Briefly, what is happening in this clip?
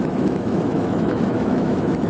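Airbus A319 airliner's jet engines and rolling noise heard from inside the cabin.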